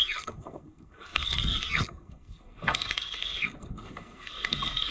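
Spinning reel being cranked to bring in a small fish. Its whir recurs about every second and a half, with low thuds of water against the boat's hull in between.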